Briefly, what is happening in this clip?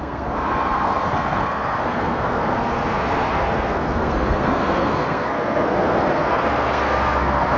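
Heavy lorries and cars driving past on a motorway: steady tyre and engine noise.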